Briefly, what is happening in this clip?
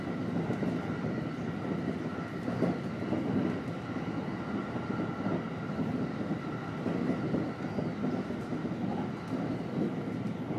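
Electric commuter train on the Utsunomiya Line running along the track: a continuous rumble of wheels on rail with a steady high tone over it.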